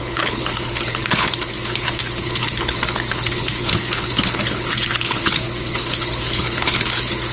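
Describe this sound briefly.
Hot water trickling from a kitchen faucet in a thin, pencil-width stream into a stainless-steel sink drain, a steady splashing patter, with a constant low hum underneath.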